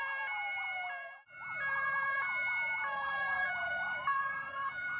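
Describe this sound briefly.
Several fire-service sirens sounding together as a column of fire vehicles moves off.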